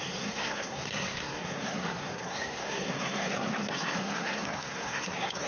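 Golden retrievers running and playing together, making scattered short dog sounds over a steady background hiss, busiest about three and a half to four seconds in.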